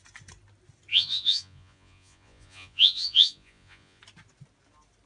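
Puppies squeaking while they feed: two bursts of three short, high-pitched rising squeaks about two seconds apart, with faint clicks in between.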